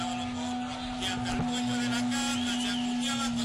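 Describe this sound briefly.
A man's voice holding one long, steady sung note into a close microphone, over background chatter.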